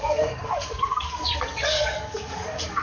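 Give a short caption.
A rooster crowing, with chicken clucks and a few short clicks.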